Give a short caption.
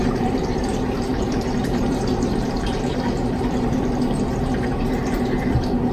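Laboratory stirring hot plates with flasks of nutrient agar: a steady low hum with faint scattered ticks and liquid sounds as the agar is stirred. The hot plates have only just been switched on, so the agar is still heating and far from boiling.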